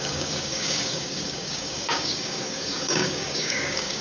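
Water simmering in an aluminium pot as a metal spoon lifts boiled rice-flour dough rolls out, with a steady light hiss of small bubbles. The spoon clinks sharply against the pot twice, about two and three seconds in.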